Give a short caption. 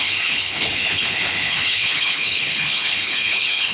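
Steel talwar blade ground on a motor-driven abrasive grinding wheel: a steady hissing grind over the low hum of the wheel's motor.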